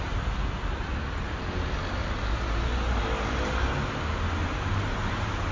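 Steady city street noise: a low, even rumble of road traffic, with no single sound standing out.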